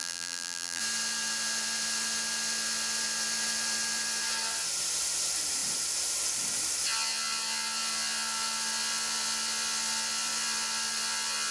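Tormach PCNC 1100 CNC mill face milling under flood coolant: a steady hiss of coolant spray and spindle, with a steady machining tone from the cutter in the work. The tone drops out for about two seconds near the middle, then resumes.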